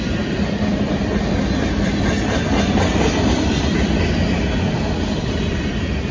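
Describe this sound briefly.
Freight cars of a long mixed manifest train rolling past at speed: the steady rumble and clatter of steel wheels on the rails.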